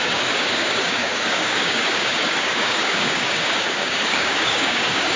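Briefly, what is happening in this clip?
Muddy landslide floodwater rushing down a road in a fast torrent over mud and debris: a steady, unbroken rush of water.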